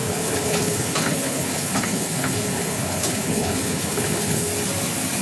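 Chopped onion and garlic sizzling in oil in a metal frying pan, stirred with a wooden spoon that knocks against the pan a few times.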